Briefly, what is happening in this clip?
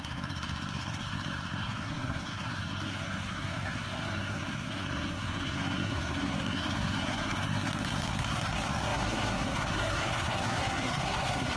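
Kubota RT120 single-cylinder diesel engine on a two-wheel walking tractor running steadily as it works the field.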